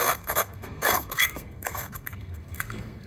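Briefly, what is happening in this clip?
A small plastic toy scraped, rubbed and knocked against a tiled floor as a baby monkey handles it, in several short bursts with a few sharp clicks.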